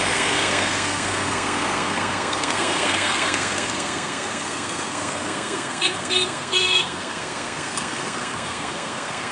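Road traffic passing, with tyre and engine noise swelling as cars and motorcycles go by. About five and a half seconds in, a vehicle horn toots three times in quick succession, the last toot a little longer.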